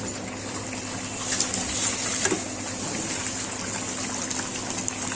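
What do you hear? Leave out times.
Potato cubes sizzling in hot oil in a large steel kadhai, a steady hiss.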